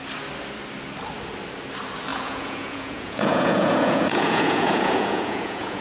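Sharp slaps and stamps from a pencak silat performer on a foam mat. A loud one comes a little past halfway and rings on for a second or so, a second crack follows just under a second later, and a smaller one comes near the end as he drops to the floor.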